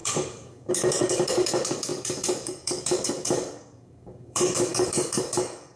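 Wire whisk attachment rattling and scraping against a stainless steel mixing bowl in quick, rhythmic strokes while a thick chocolate whipped-cream mixture is stirred by hand. A short run at the start, a longer one from about a second in to nearly four seconds, and another near the end.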